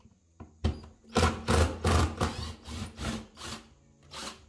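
Cordless impact driver driving a screw through the back panel of a cabinet, run in a string of about eight short trigger bursts, each under half a second.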